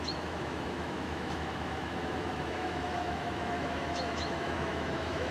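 Southeastern Class 375 Electrostar electric multiple unit approaching, a steady rumble with a faint whine that slides slowly lower in pitch. A few short high bird chirps, once near the start and twice later.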